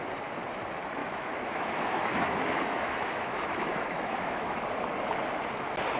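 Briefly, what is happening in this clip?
Sea waves washing over and breaking on shoreline rocks.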